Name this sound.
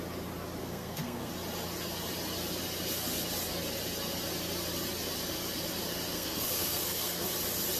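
paint sprayer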